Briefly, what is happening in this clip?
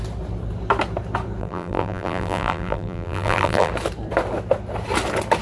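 Plastic media baskets of a Fluval 407 canister filter being handled and stacked: irregular clicks and knocks of hard plastic.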